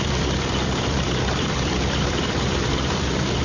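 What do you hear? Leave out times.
Steady, loud drone of a transport aircraft's engines in flight, mixed with rushing air, heard from inside the cargo hold with the rear ramp lowered and open. It holds unchanged throughout.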